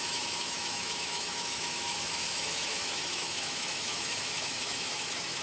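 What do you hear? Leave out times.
Vertical band sawmill running and sawing through a teak log: a steady mechanical noise with a thin whine running through it as the blade cuts a thick plank.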